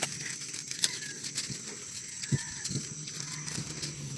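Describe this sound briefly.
Leafy green plants being picked by hand: stems snapping and leaves tearing and rustling in short, irregular clicks, faint.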